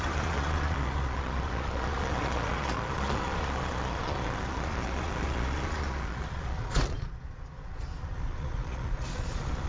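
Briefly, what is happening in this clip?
Western Star semi truck's diesel engine running steadily at low revs.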